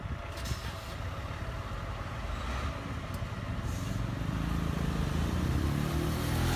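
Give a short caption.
Railway level crossing barriers lifting after a train.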